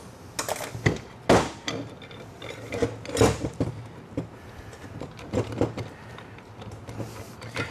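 Metal clicks and clinks of a TH400 transmission clutch drum being taken apart by hand: its steel snap ring pried out and set down, and the clutch plates lifted out. Scattered light ticks, with two louder clanks about one and three seconds in.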